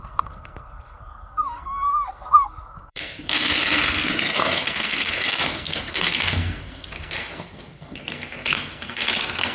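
A Boston terrier gives a short, faint whining cry that bends up and down. Then a dog chews and mouths a plastic toy: a loud, dense crackling crinkle in uneven bursts.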